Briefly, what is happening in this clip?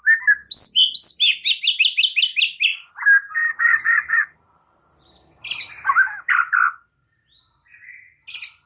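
White-rumped shama (murai batu) singing in short, varied phrases of rapid trills, chatters and clear whistles.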